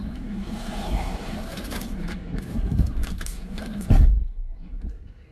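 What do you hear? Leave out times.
Handling noises of eating in a vehicle: clinks and scrapes of a metal fork in a cardboard box of potato wedges, with rustling, over a low rumble.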